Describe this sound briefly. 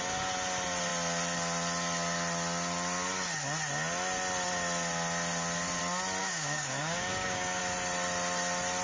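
Husqvarna 365 Special two-stroke chainsaw running at high revs as it rip-cuts a teak log lengthwise.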